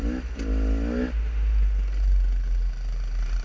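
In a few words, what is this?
dirt bike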